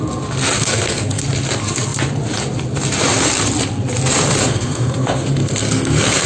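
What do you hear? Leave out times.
Plastic bubble-wrap packaging crinkling and rustling in irregular crackles as a small parcel is unwrapped by hand.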